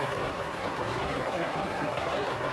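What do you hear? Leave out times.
OO gauge model locomotive and coaches running along the track: a steady whirr of motor and wheels on the rails, with a few faint clicks.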